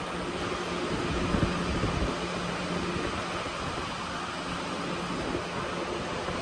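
Inside an Alstom NS-93 rubber-tyred metro car running between stations: a steady rumble with a low hum that comes and goes, and a brief thump about one and a half seconds in.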